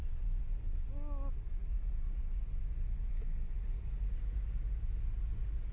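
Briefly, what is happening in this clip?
Car driving in city traffic, heard from inside the cabin: a steady, loud low rumble of engine and road.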